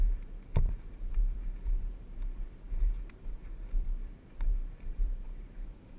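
Dirt bike rolling down a rocky trail, heard as muffled, uneven low bumping with a few sharp knocks and clicks as the wheels hit stones.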